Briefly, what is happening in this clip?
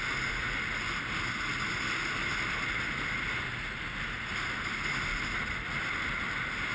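Skis hissing and scraping over packed snow on a fast downhill run, mixed with wind rushing over the microphone.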